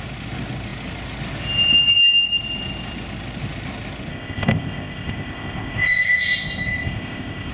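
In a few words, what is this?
freight train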